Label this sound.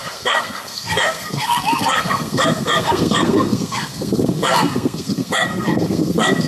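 dog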